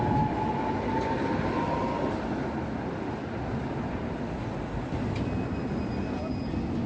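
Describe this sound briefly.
Metre-gauge street trams passing close by.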